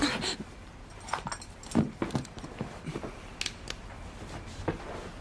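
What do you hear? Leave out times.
Bedding and a pillow rustling, with a string of light knocks and small metallic clicks as a revolver is handled at the pillow.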